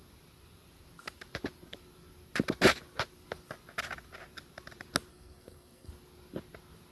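Scattered faint clicks and taps against a quiet background, with a quick cluster of louder ones about two and a half seconds in.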